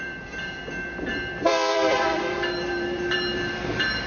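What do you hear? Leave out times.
Union Pacific diesel locomotive's air horn blowing for a grade crossing.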